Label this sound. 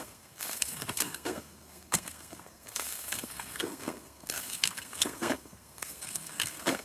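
hand tool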